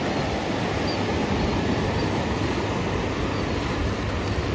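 Steady rush of ocean surf.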